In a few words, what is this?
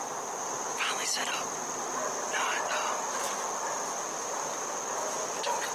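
insects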